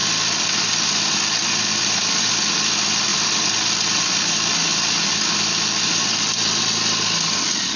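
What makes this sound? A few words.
grinding machine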